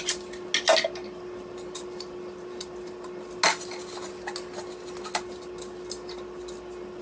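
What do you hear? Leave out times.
Plastic humidifier parts being handled at a kitchen sink and knocked against the counter: a few sharp clacks and clatters.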